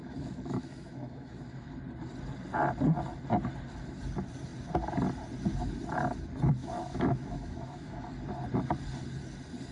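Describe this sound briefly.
Starboard 104-litre windsurf board planing over chop: a steady rush of water under the hull, broken by irregular slaps and knocks as it hits the waves.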